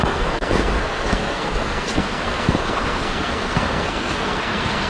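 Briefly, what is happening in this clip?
Wind buffeting the microphone: a steady rushing noise with a low rumble, broken by a few sharp clicks.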